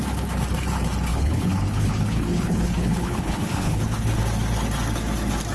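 A machine's engine running steadily, its pitch dipping and rising a few times, in the first half and again about three and a half seconds in.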